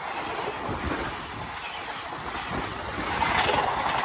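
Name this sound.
train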